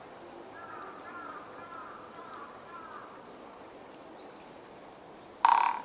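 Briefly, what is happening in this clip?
Japanese pygmy woodpecker drumming.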